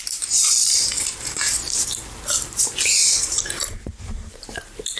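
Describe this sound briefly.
Close-miked mouth sounds of biting and chewing oily deep-fried puri bread: a series of separate bites and chews with short clicks between them.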